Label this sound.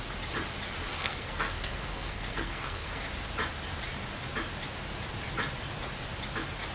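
ticking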